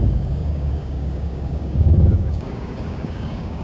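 Steady low road rumble of a moving car heard from inside, with a louder surge of rumble about two seconds in before it drops back to a quieter level.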